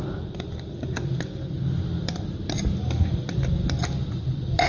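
Light, irregular clicks and taps of a wire whisk against a glass mixing bowl as thick cake batter is poured and scraped out into a cake pan, with a sharper tap near the end. A low steady hum runs underneath.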